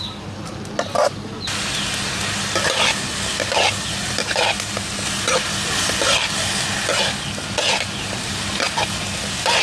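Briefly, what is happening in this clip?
A metal spatula scrapes and clacks against a steel wok as vegetables are stir-fried, sizzling.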